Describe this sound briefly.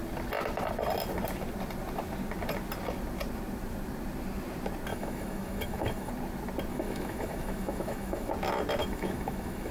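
Hands handling the parts of a plasma tube kit: scattered clicks, taps and short rattles of a glass tube, plastic clips and wires against a clear acrylic frame, with a few louder clusters. A faint steady low hum sits underneath.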